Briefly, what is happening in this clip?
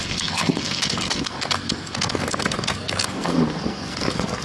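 Rapid, irregular knocks and clicks of carpentry work on a wooden shed frame and its plywood sheathing, bunching into dense clusters now and then.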